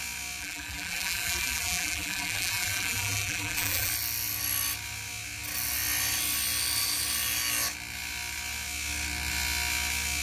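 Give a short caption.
Bench grinder motor running steadily while a forged kukri blade is pressed against the grinding wheel and lifted off again.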